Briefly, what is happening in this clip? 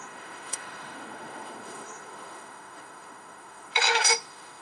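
Steel tools and hydraulic cylinder parts being handled on a truck tailgate: a couple of sharp knocks and a metal clink that rings briefly.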